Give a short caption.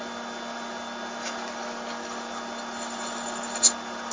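Scattered small metallic clicks and clinks, about five over the stretch, as parts and hand tools are handled inside a bare cast-iron 7.3 Powerstroke diesel block, over a steady low hum.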